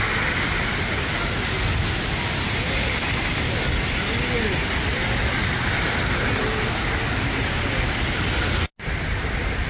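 Steady outdoor hiss with faint, distant voices calling now and then. The sound cuts out briefly about eight and a half seconds in, then comes back quieter.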